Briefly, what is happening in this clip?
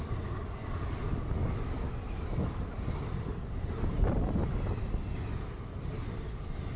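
Passenger train coaches running past close by at speed: a loud, steady rumble and rush of steel wheels on the rails, with a few sharper clacks as wheels cross rail joints.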